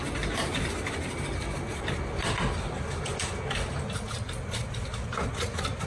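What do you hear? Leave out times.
A stiff brush scrubbing dirt and dust off an old TV circuit board: a steady scratchy rustle with scattered small clicks and knocks against the board.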